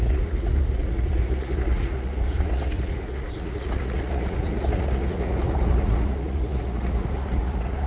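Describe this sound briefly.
Bird electric scooter in motion: a steady, slightly wavering motor whine over the rumble of the small wheels on concrete, with heavy wind buffeting on the microphone.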